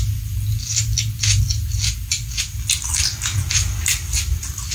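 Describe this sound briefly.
Close-miked mouth chewing crunchy raw vegetables.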